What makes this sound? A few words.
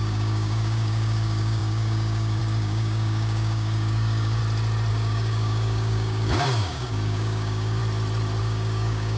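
motorcycle engine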